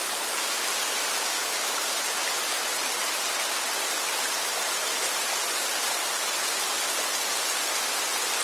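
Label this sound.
rain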